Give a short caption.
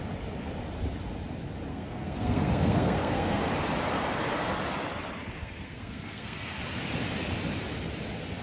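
North Sea waves breaking on the shore.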